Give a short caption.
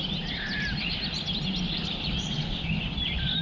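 Many small birds chirping and singing at once in a morning chorus of quick, high, overlapping calls, over a faint low hum.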